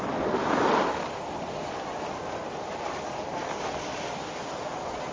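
Steady rushing hiss of skis sliding over packed snow, mixed with wind on the microphone, swelling louder for a moment about a second in.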